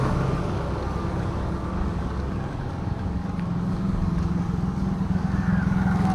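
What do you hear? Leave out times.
Road traffic noise.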